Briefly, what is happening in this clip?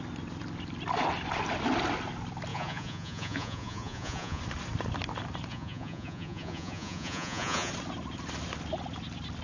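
Muddy water splashing and sloshing as hands grope underwater for fish in a flooded rice paddy.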